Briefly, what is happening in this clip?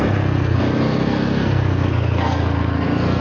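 Honda Forza 300 scooter's single-cylinder engine at low, nearly steady revs through an aftermarket exhaust, a soft exhaust note while cruising, with wind and road noise over it.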